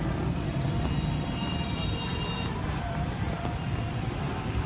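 Traffic in heavy rain on a wet road: a steady dense hiss of rain and tyres, with vehicle engines passing. A faint thin high tone sounds for about a second partway through.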